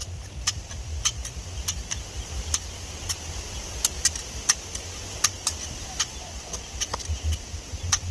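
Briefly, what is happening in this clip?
Knife chopping the pointed tips off freshwater snail shells against a wooden block.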